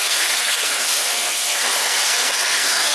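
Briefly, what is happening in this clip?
Pressure washer jet hissing steadily as it blasts water onto a truck's tyre, wheel and bumper.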